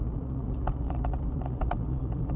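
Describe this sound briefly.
Steady engine and road hum heard from inside a vehicle's cabin while driving slowly in heavy highway traffic.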